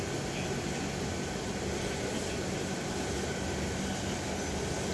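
Steady low hum of an idling vehicle engine with street background noise.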